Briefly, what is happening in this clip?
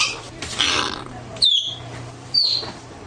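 Ground squirrel (Spermophilus) giving a series of short, sharp chirping and squawking calls in clusters, some sliding down in pitch.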